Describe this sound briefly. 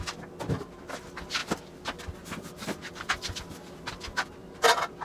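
Irregular light clicks and knocks.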